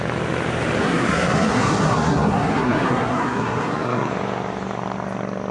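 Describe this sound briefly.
An aircraft passing overhead.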